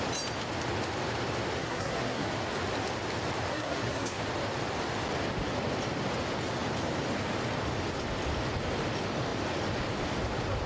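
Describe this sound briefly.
Steady rush of flowing river water, with gusts of wind buffeting the microphone now and then.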